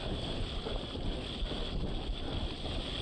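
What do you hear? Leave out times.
Wind buffeting the microphone over the steady rumble and rattle of an Orbea Alma cross-country mountain bike ridden at tempo on a muddy trail, with its tyres and drivetrain clattering.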